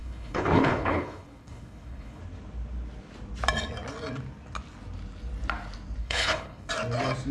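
A plastic spoon stirring and scraping pork ribs in thick sauce inside an aluminium pot, with a louder clatter about a second in and several short scrapes later.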